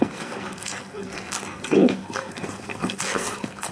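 Two people eating spicy instant noodles with chopsticks: slurping and chewing, with scattered small clicks. There is one louder sudden sound about two seconds in.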